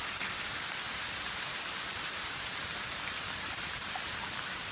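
Steady rain pattering, an even hiss with many small drop ticks scattered through it.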